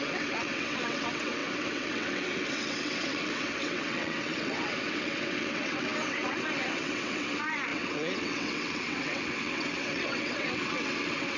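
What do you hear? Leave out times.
Cotton candy machine's spinner head running with a steady whirring hum.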